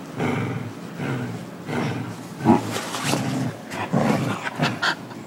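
Dogs play-growling and grunting in short, irregular bursts while they wrestle, one of them an Australian cattle dog.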